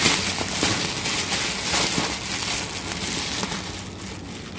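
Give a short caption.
Plastic bubble wrap crinkling and rustling as hands unwrap it.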